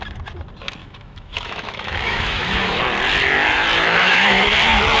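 Vehicle noise: a steady rushing sound that comes in about one and a half seconds in and grows louder.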